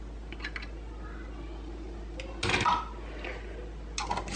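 Metal canning lid and screw band handled and set onto a filled glass jar: a few faint clicks, one sharper clink and rattle a little past halfway, and more metal clatter near the end.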